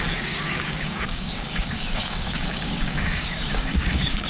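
Steady high insect chirring, with soft footsteps on grass.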